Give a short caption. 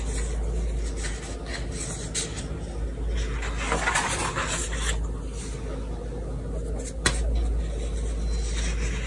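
Sketchbook pages being handled and turned: paper rustling and sliding in three main stretches, with a few soft clicks. A steady low hum runs underneath.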